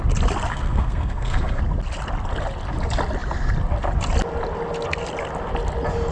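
Kayak paddling: paddle blades dipping and splashing water, with many small splashes and drips, over a steady low rumble.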